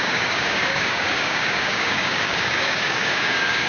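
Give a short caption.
Steady rush of water splashing into a concrete trout pond from an inlet.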